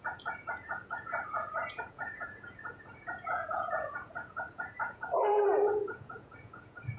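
Birds calling: a fast run of short repeated chirping notes, with one louder, longer call a little over halfway through.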